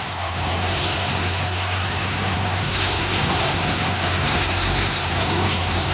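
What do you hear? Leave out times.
Kubota B2420 compact tractor's diesel engine running steadily while its rotary cane-leaf shredder chops through sugarcane trash. Over the engine there is a constant hiss, with a few sharp ticks.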